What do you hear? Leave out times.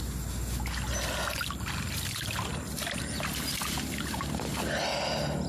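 Handling noises while a freshly caught Channa lucius snakehead is carried through swamp grass: rustling and scattered small clicks.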